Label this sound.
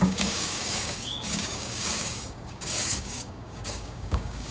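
broom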